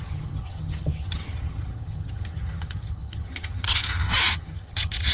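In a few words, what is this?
zip tie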